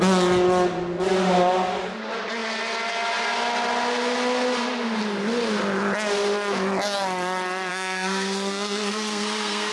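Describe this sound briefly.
Škoda Fabia FR16 hill-climb race car engine revving hard under full throttle. The pitch climbs again and again and drops sharply at each gear change or lift for a bend.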